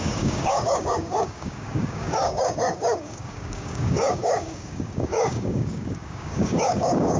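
A dog barking repeatedly in short runs of several quick barks every second or two, over a steady low rumble.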